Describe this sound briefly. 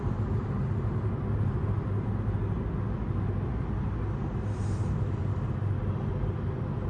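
Steady low road and engine rumble of a Toyota car driving at highway speed, heard from inside the cabin, with a few faint brief ticks.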